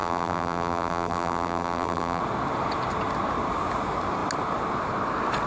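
Steady rushing outdoor background noise, with a few faint ticks and one sharp click nearly four and a half seconds in as a spinning rod and reel are handled.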